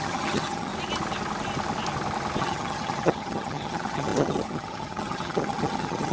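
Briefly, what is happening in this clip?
A motorboat's engine drones steadily as the boat runs under way, with wind on the microphone and water noise.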